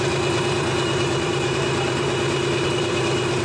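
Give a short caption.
Ship's main engine, a large inline multi-cylinder marine diesel, running loud and steady at a constant speed during an engine test.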